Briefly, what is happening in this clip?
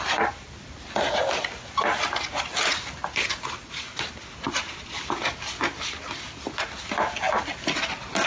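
Cardstock being handled and folded by hand.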